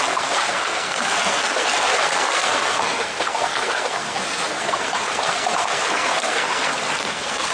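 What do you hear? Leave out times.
Small sea waves lapping and sloshing against a small boat's hull: a steady wash of little splashes and trickles that swells and eases gently, with no surf roar.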